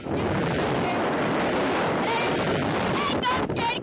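Loud wind rush over an onboard camera microphone as a slingshot reverse-bungee ride capsule flies, starting suddenly just after the start. From about two seconds in, the riders scream and laugh over it.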